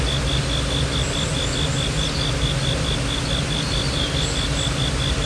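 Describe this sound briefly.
An insect, cricket-like, chirping in a steady, even train of high pulses.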